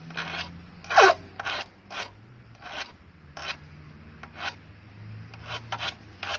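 Flat hand file rasping in short, uneven strokes, roughly two a second, across the flattened tip of a steel nail: filing the tip down to the same width as the nail to make a homemade drill bit.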